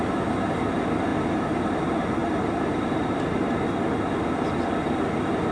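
Diesel locomotives idling, a steady low rumble without change.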